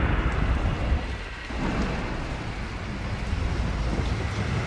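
Thunder and rain: a low rumble of thunder that dies away about one and a half seconds in, leaving a steady hiss of rain.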